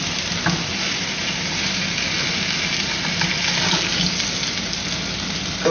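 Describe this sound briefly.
Cheese-filled tortillas frying in a nonstick pan, a steady sizzle throughout.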